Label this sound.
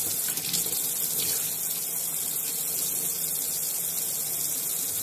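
water tap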